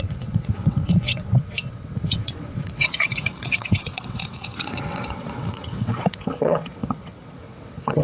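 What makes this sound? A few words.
pouring drink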